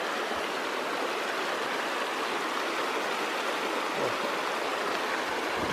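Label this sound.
creek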